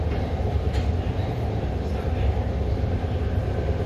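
Newer Alstom/Bombardier-built BART rapid-transit car running at speed, heard from inside the car: a steady, heavy low rumble of the train on the track.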